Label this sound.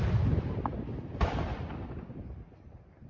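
fireworks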